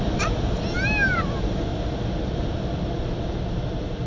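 Steady low rumble, with a short high squeal that rises and falls about a second in, just after a brief upward chirp.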